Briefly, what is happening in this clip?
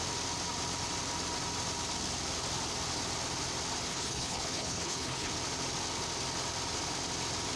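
Ghazi tractor's diesel engine running steadily at working speed, driving a belt-driven thresher whose drum whirs as bundles of dry stalks are fed in. A steady high whine runs over the engine throughout.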